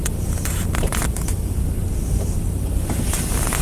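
Steady low rumble of a car moving slowly, heard from inside the cabin, with a few faint clicks.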